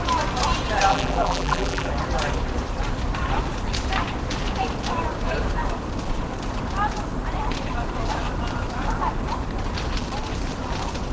Guy Fawkes Bonfire Party
Sounds of bnfire, people and fireworks for November 5th Guy Fawkes Bonfire celebrations
Derbyshire, UK